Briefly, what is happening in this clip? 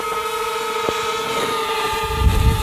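Small quadcopter drone's propellers whining at a steady pitch, slowly growing louder.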